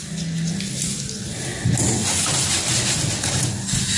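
Plastic push-in retainer clips on a hood insulation pad being worked with a clip-removal tool. There are faint handling and scraping sounds, a few small clicks, and one sharper plastic click about two seconds in.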